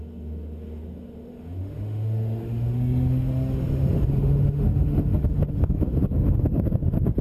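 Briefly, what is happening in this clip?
A boat's outboard motor runs steadily at low speed with an even hum.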